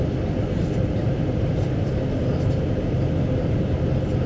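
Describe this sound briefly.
Steady diesel engine drone inside a tractor cab, heard while a combine harvester runs alongside.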